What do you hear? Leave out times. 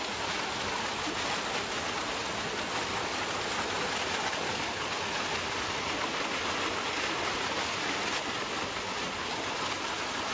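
Steady rush of a shallow mountain stream running and splashing over rocks.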